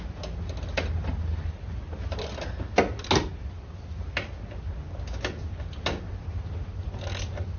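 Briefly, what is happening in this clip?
Hand socket ratchet clicking in short, irregular strokes with metal tool clacks, as 13 mm door hinge bolts on a C5 Corvette are worked loose, a few clacks sharper than the rest.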